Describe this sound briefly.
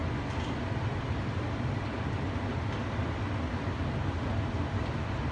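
Steady low rumble of a cable-drawn Doppelmayr Cable Liner people-mover car running along its elevated guideway, heard from inside the car, with a few faint clicks along the way.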